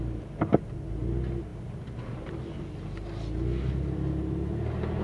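4x4 engine running at low revs while crawling over a rocky trail, a steady low hum. Two sharp knocks about half a second in.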